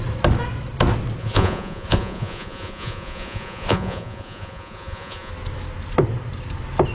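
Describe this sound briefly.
Cleaver chopping through a large catla fish on a block: about twenty sharp, uneven strikes, coming in quick runs with pauses between.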